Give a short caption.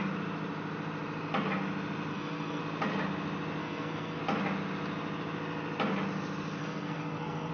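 Docked ship's engine idling with a steady low drone.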